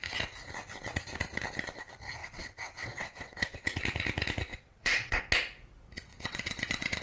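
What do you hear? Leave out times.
Metal-tipped dotting tool scraping and crumbling pressed highlighter powder in its compact: a fast run of small scratches that starts faint and grows louder.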